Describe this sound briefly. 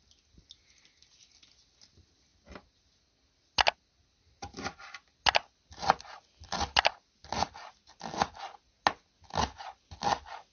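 Kitchen knife chopping green onions on a wooden cutting board.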